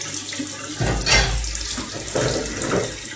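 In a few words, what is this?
water tap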